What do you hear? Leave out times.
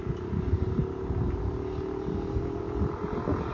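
Go-kart engine running at rising revs.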